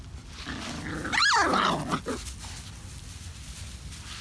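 Puppies play-fighting: a puppy's low growl leads into one sharp, high-pitched yelp about one and a half seconds in, which slides down in pitch.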